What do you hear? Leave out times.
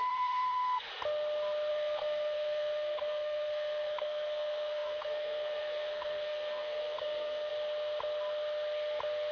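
WWV time signal received on a shortwave radio at 10 MHz, over steady static hiss.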